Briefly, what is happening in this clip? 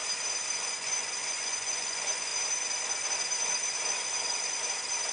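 Myford lathe running with a steady high-pitched whine while a turning tool cuts a small chamfer on a miniature petrol-engine piston.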